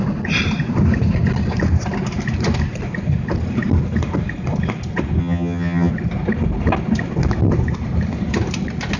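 A car creeping through floodwater, heard from inside the cabin: a steady low rumble with many small splashes of water against the car.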